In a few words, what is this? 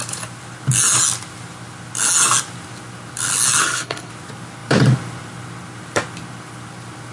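tape runner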